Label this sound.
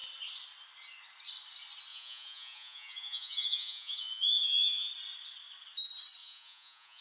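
songbird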